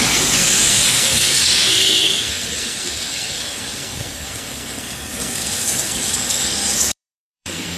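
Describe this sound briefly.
Steady rain falling on trees and a wet road.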